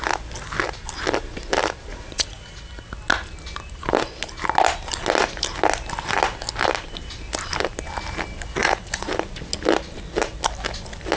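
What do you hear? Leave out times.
Close-miked crunching as hard, white, chalk-like sticks are bitten and chewed.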